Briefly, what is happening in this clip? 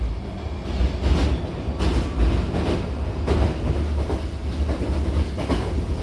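Hankyu Kyoto Line electric train heard from inside the passenger car while running: a steady low rumble with rapid clicks of the wheels over rail joints.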